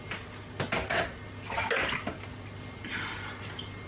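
Utensils being handled off to the side: a handful of sharp knocks and clatters in quick succession, the loudest just after a second in, then a brief soft rush near the end.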